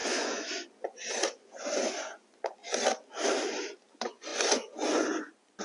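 A pencil and a scribe board offcut sliding along a vinyl plank in a series of faint short rasping strokes, a little more than one a second, marking the plank's cut line against the wall.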